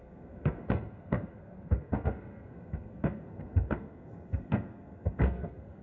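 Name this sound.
fireworks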